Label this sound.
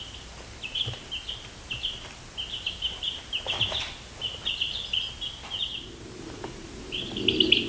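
cat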